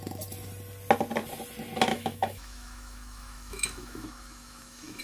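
Soft knocks and thumps of whole tomatoes being packed by hand into a glass jar, bumping against the glass and each other, with a cluster of them between about a half and two and a half seconds in and a few fainter taps later.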